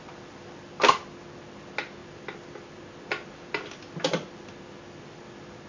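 Portable record player playing the lead-in groove of a 45 rpm single: clicks and pops, several of them recurring about once per turn of the record, over a steady amplifier hum.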